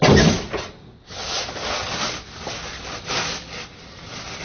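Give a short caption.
Microscope parts and plastic packaging being handled on a table: scattered knocks and clunks as pieces are set down.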